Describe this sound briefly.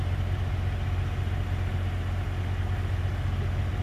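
Heavy construction machinery engine idling steadily, a constant low hum with no change in speed.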